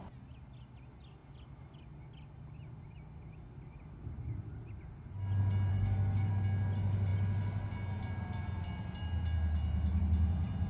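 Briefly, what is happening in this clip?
Norfolk Southern diesel-electric locomotive with a low engine rumble as it leads a freight train past, with rapid clicking from the rolling wheels.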